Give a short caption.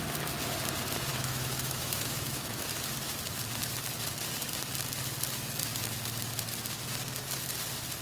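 A gold wire sparkler burning: a steady fizzing hiss peppered with fine crackles, slowly fading, over a low background hum.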